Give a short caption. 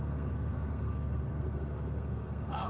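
Steady engine drone and road rumble inside a truck cab at highway speed.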